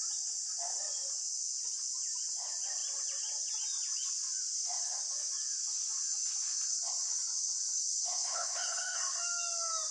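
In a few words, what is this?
animal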